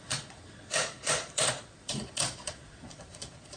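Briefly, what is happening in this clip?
Precision screwdriver working the screws of a laptop CPU heatsink loose: irregular small metallic clicks and ticks.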